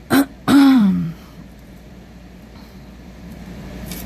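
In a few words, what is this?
jewelry chain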